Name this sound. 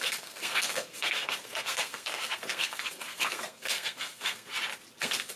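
pen writing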